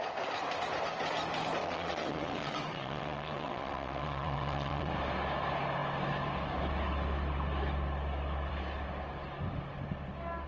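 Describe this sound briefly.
Express passenger train passing close at speed behind a WCAM3 electric locomotive, its coach wheels clattering rapidly over the rail joints.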